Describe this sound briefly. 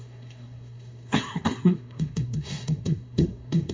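Board-game cards and cardboard pieces being handled and set down on a tabletop.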